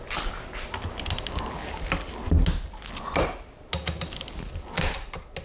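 Ratcheting box-end wrench clicking in irregular runs as it backs out the side bolts of a snowblower auger wormcase, with metal knocks among them, the loudest about two seconds in.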